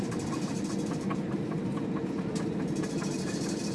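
Airbus jetliner heard from inside the cabin while rolling on the ground after landing: a steady low engine and cabin hum with a run of light, regular clicks, several a second.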